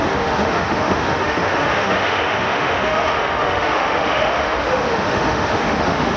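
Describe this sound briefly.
Steady drone of the Graf Zeppelin's engines, with a low hum, on an old film soundtrack.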